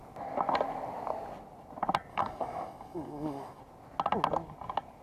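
Handling noise: a string of irregular sharp clicks and knocks, with a brief snatch of a voice in the middle.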